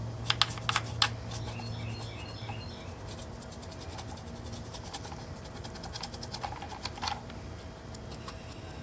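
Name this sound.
toy gun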